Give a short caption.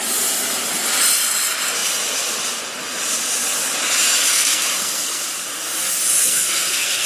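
Saxon IV K narrow-gauge steam locomotive blowing steam from its open cylinder drain cocks.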